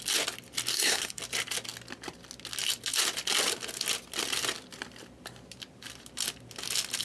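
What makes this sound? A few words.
card pack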